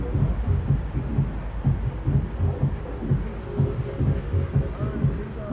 the city, the country & me: june 14, 2008